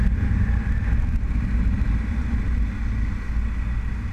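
Motorcycle under way at road speed: a steady engine drone mixed with dense low wind rumble on the microphone.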